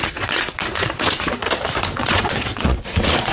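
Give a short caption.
A folded paper sheet being unfolded and handled close to the microphone: a run of quick, irregular paper crinkles and rustles.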